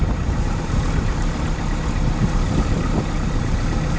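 Sherp amphibious all-terrain vehicle's diesel engine running steadily as the vehicle crawls down a steep grassy slope.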